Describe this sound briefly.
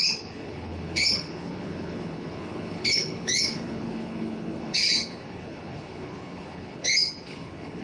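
Lutino rosy-faced lovebirds calling: about eleven short, sharp, high-pitched calls at irregular intervals.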